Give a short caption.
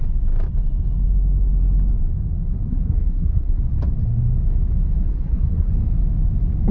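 Steady low engine and road rumble heard from inside the cabin of a Suzuki Mehran on the move.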